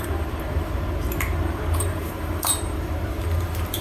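Chrome handle of a concealed wall stop valve being turned by hand, giving a few light metallic clicks and ticks over a steady low hum.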